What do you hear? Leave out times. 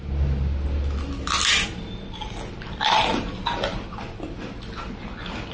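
Close-miked mouth sounds of someone biting and chewing a crisp fried papad snack.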